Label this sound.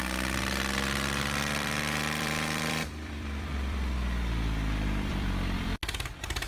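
tractor engine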